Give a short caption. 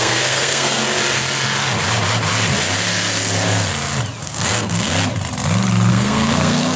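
Off-road race buggy's engine revving hard as it races a dirt track, its pitch climbing and falling again and again with throttle and gear changes, with a few brief dips where the throttle is lifted.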